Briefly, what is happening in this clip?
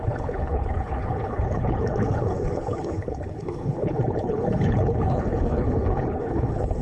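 Underwater noise heard through a diving camera's housing: a steady low rumble of moving water.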